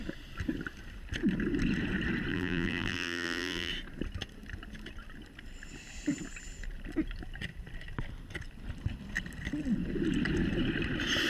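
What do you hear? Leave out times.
A scuba diver breathing through a regulator underwater.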